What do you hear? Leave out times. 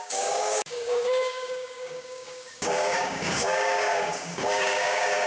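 Victorian Railways short-bell five-chime steam locomotive whistle blowing a series of blasts, several notes sounding together as one chord, with a hiss of steam.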